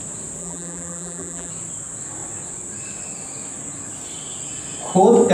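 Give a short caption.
Chalk writing on a blackboard, faint taps and scratches, under a steady high-pitched whine.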